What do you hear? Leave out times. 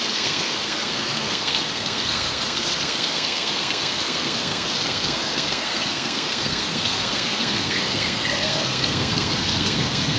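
Heavy rain falling steadily, a dense even hiss of drops.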